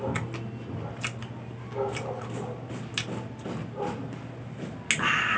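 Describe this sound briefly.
Close-up chewing of a citrus slice, many wet clicks and crunches throughout.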